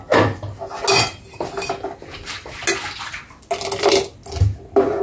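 Steel ladle stirring a thick pea curry in a stainless steel pot, clinking and scraping against the metal several times at irregular moments, some strikes ringing briefly.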